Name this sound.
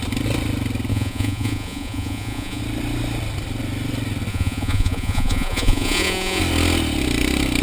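ATV engine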